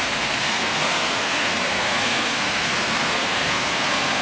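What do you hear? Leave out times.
Steady, loud rush of churning whitewater at the Eisbach's standing river wave, the water tumbling without letup.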